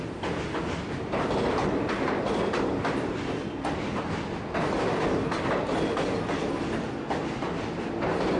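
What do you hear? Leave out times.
New York City Subway R46 train pulling out along the platform, a steady loud rumble of wheels on rail with a continual clatter of clicks over the rail joints.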